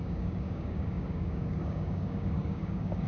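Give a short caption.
DART light rail train running along the track, heard from on board: a steady low rumble of wheels and motors with no breaks.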